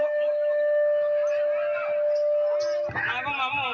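A steady high tone, typical of microphone feedback through a PA system, rings over faint voices and cuts off about three seconds in as a loud voice comes in over the PA.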